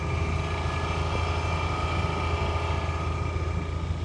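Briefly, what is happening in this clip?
Utility vehicle's engine running steadily as it drives along, a low drone heard from on board.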